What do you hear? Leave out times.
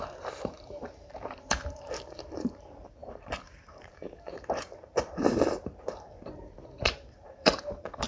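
Close-miked eating sounds of a person chewing rice and curry: irregular wet mouth clicks and smacks, with a few longer noisy stretches.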